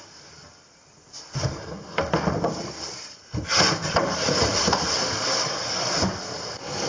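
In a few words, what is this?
impact driver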